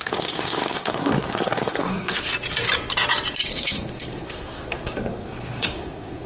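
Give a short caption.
Socket ratchet clicking and metal tool clatter as bolts are loosened and taken out of a small engine, in several separate stretches with short pauses between them.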